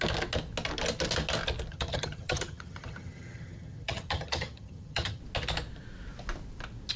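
Typing on a computer keyboard: a quick run of keystrokes for about three seconds, a short pause, then a slower run of separate keystrokes.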